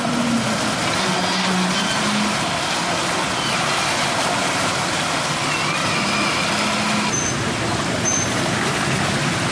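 A river ferry's engine running steadily, with water churning at the hull from the propeller wash.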